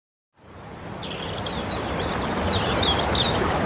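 Recorded nature ambience fading in after a brief silence: many birds chirping over a steady background noise.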